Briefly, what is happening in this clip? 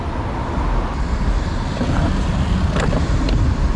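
Road traffic noise and wind rushing over a bike-mounted camera while riding on a road.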